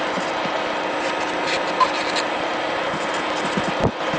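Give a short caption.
Small rotary tool running with a steady whine while grinding plastic off the side of a 1:64 model car's chassis base.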